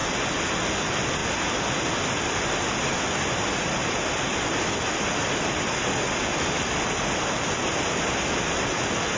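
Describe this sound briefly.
Tall waterfall pouring down a steep rock face.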